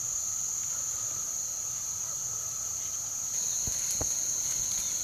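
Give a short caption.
Steady, high-pitched chorus of insects in a marsh at dawn.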